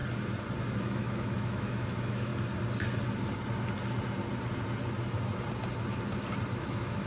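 A single sharp crack about three seconds in as an egg is knocked open one-handed, followed by a few faint clicks, over a steady low hum.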